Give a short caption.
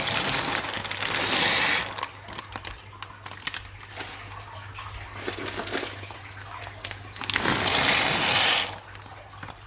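Water from a kitchen tap running in several short bursts and splashing into a sink.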